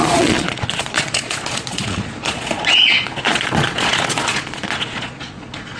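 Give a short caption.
Gift-wrapping paper crinkling and rustling as a present is handled and torn open, in many short crackles.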